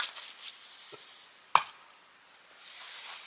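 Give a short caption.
Batoning firewood.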